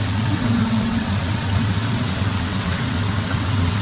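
Breaded chicken pieces frying in hot oil: a steady, dense crackling sizzle.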